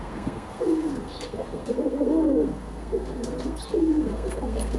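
Kamagar pigeons (Pakistani high-flyer breed) cooing: a run of low coos in short phrases, each rising and then falling in pitch, four or five in a row with brief gaps between.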